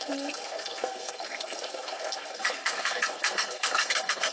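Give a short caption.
Steady rush of running water.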